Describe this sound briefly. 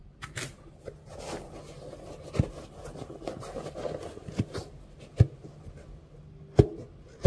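White cotton gloves rubbing and scraping on a sneaker's mesh, leather and laces, with a few soft knocks as the shoe is turned over.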